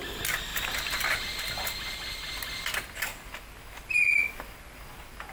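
A brood of bird-of-prey nestlings in the nest: a few light clicks and scuffs, then one short, high squeaky call from a chick about three and a half seconds in.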